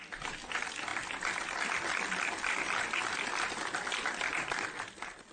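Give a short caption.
A crowd applauding.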